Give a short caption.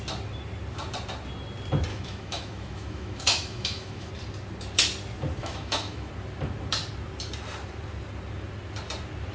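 Irregular sharp clicks and knocks, about eight in all, as the fabric of a portable frame projector screen is stretched and fastened onto its frame, over a steady low hum of room noise.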